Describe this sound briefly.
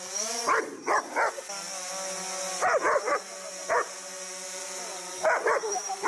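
Quadcopter drone's propellers buzzing steadily, the pitch swooping up and down as it lifts off and manoeuvres, with a high whine above the buzz.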